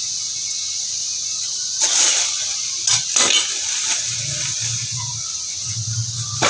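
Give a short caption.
Small kitchen knife working on bulbs of bawang by hand, giving scattered sharp clicks and taps as they are peeled and trimmed.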